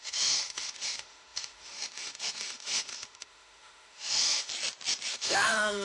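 Flexible knife scraping along a trout's bones as it is filleted: three runs of rasping strokes with small clicks as the blade catches on the bones. Just before the end, a brief vocal sound falls in pitch and then holds.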